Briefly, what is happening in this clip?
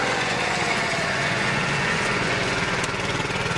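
Garden tractor engine running steadily.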